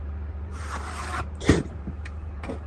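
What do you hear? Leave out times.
A VHS cassette and its plastic case being handled and loaded into a VCR: a run of plastic clicks, knocks and rustles.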